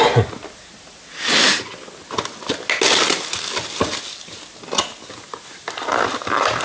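Clear cellophane wrapper being torn and crinkled off a trading-card pack, with irregular rustles and a sharp click about two and a half seconds in as the pack and box are handled.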